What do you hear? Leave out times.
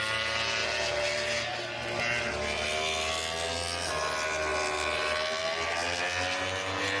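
Several motorcycle engines revving at once, their pitches rising and falling and overlapping, over a steady low engine drone.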